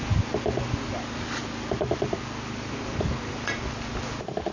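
Loose weight on a Hague MMC steadicam rattling in quick runs of clicks as the rig is carried and swung, about half a second in, around two seconds in and again near the end.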